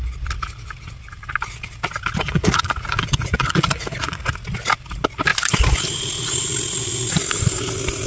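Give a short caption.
Scattered light clicks and taps of small hand tools and switch parts against a radio transmitter's plastic case and the workbench during switch soldering, a few of them sharper, over a faint steady hiss.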